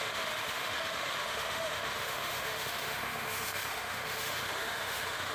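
Engine of a Hindustan 50 hp tractor, a diesel, running steadily as the tractor moves.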